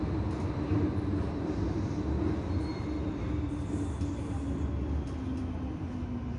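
Interior running sound of an MTR M-Train metro car in a tunnel: a steady low rumble of wheels and running gear with a motor tone that slowly falls in pitch as the train slows.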